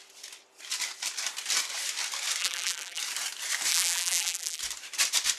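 Brown packing paper crinkling and a drawstring bag rustling as a hand digs into the bag and pulls out a paper-wrapped item. The crinkling starts faint, grows louder about a second in, and has a few dull bumps near the end.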